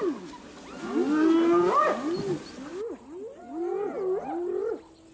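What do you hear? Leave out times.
Several spotted hyenas calling at once.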